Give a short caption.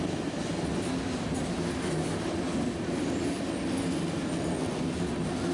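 Loaded freight tank cars rolling steadily past. Their steel wheels make a continuous rumble and clatter on the rails.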